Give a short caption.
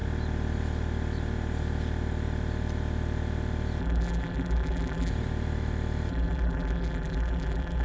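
A steady, even mechanical drone from an engine or motor running at a constant speed, with a low hum, and a few faint ticks over it.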